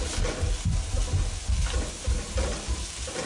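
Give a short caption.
Ground meat and mushrooms sizzling in a frying pan on a gas burner while a spatula stirs them, scraping and knocking against the pan.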